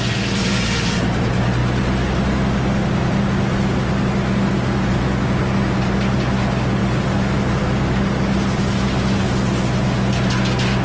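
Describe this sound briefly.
Frick circular sawmill running steadily, its power unit humming low under the spinning blade.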